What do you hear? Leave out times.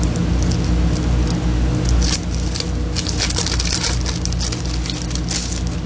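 Crinkling and rustling of plastic packaging and paper as a pack of tab dividers is opened and handled.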